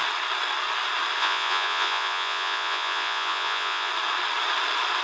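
Steady hiss of shortwave static from a Tecsun DR-910 portable radio's speaker, tuned slowly up from 5.67 MHz with no station coming through.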